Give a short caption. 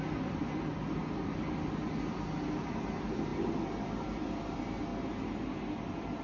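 Tissue paper slitting and rewinding machine running: a steady mechanical noise with a low hum and a faint steady whine.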